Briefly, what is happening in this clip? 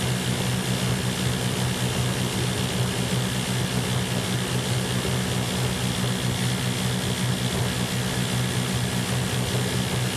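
Lazair twin-engine ultralight in cruise, its engines and propellers droning steadily as heard from the open cockpit.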